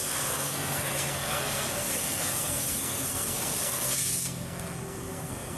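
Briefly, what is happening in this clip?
Cutting torch hissing steadily as it cuts off rusted-down exhaust Y-pipe nuts.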